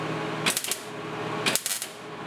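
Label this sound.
welder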